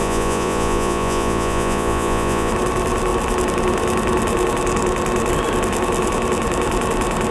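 Pulsed TIG welding arc from an Everlast 251Si on 14-gauge metal, the current pulsing 10 times a second, heard as a steady electric buzz and hum.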